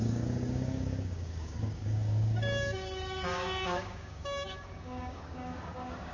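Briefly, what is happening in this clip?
Heavy truck engine pulling past.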